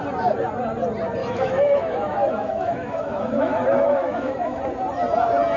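Crowd chatter: many voices talking over one another.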